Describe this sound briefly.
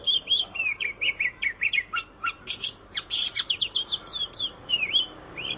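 Oriental magpie-robin (kacer) singing without let-up: a rapid, varied run of chirps, trills and gliding whistles with only short pauses.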